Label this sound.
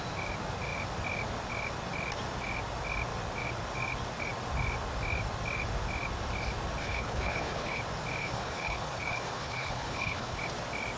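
cricket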